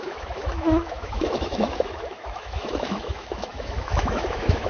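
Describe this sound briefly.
Shallow river water rushing steadily over a stony riffle, with wind rumbling on the microphone.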